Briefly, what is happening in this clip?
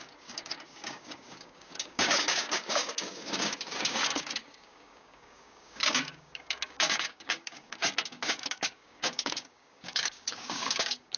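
Metal clattering and clicking as an aluminium sewing-machine carrying case and the machine on its metal base are handled, in irregular bursts of knocks and rattles.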